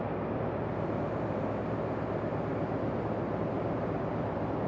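Steady low rumble of a train at the station platform, even in level throughout.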